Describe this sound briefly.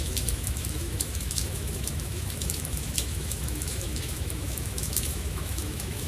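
Steady rain falling onto flooded hard courts and standing water, with scattered sharp ticks of single drops landing close by over a low steady rumble.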